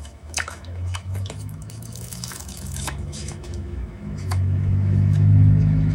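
Glitter sticker strips handled and peeled off their backing paper: light paper crackles and scattered ticks. A low rumble swells and fades in the second half, and is the loudest sound.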